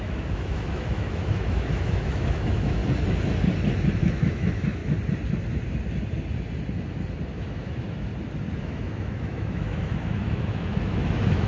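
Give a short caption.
Norfolk Southern freight train of autorack cars rolling past, steel wheels clicking over the rails with a steady rumble.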